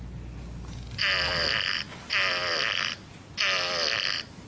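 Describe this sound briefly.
Imitation fart noises for a doll: about ten buzzy, pitched farts, each sliding down in pitch.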